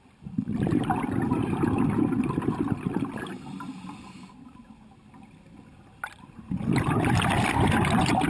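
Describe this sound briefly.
A scuba diver breathing through a regulator underwater.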